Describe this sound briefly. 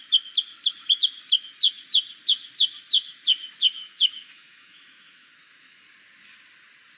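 Black-headed bulbul calls.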